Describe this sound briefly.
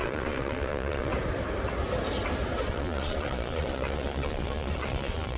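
A train running on the track: a steady rumble with wheels clicking over rail joints.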